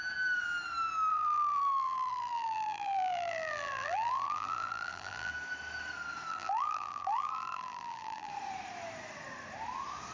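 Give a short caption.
Fire engine siren wailing, winding up quickly to a high pitch and slowly falling away, over and over.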